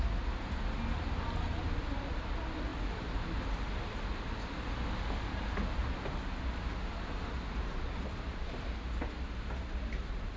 Löhrrondell, square, Koblenz, Deutschland - Löhrrondell 3
Binaural recording of the square. Third of several recordings to describe the square acoustically. More remote, people waiting, entering a shop, leaving, talking on the phone.